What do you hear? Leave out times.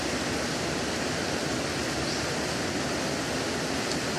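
Heavy rain pouring steadily on foliage and ground.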